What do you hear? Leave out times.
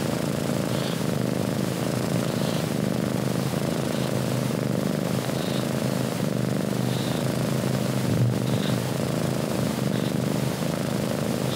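Cat purring steadily and softly, a continuous low pulsing rumble.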